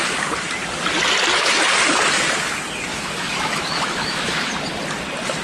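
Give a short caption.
Small waves lapping at a lake shore: a steady wash of water.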